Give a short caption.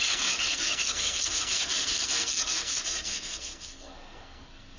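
Steel knife blade, cut from a circular saw blade, being sanded by hand.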